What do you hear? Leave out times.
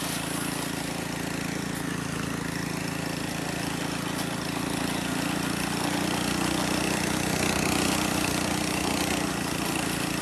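A homemade snowdog's 212cc, 7.5 hp single-cylinder engine running steadily under load as the track sled pulls through deep snow.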